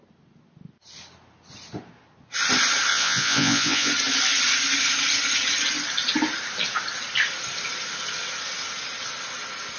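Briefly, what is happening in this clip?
A water tap running into a sink.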